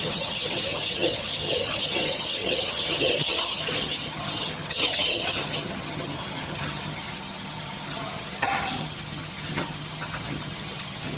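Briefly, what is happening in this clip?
Egg and chopped vegetables sizzling in a hot iron wok, stirred and tossed with a metal ladle. The sizzle swells louder in stretches.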